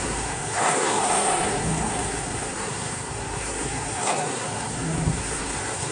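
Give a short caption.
Bearcat SC-3206 chipper shredder with an 18 hp Duramax gas engine, running steadily while branches are fed in and chipped.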